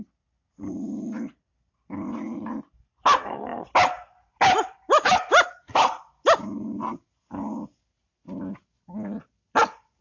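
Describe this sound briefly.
A dog growling in repeated bursts while tugging on a rope toy in play, with short sharp barks mixed in.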